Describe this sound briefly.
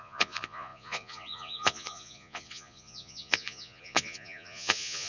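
Small birds chirping and twittering.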